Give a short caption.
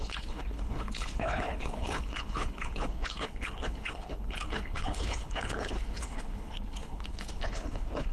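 A person biting and chewing soft, chewy braised food into a close lapel microphone.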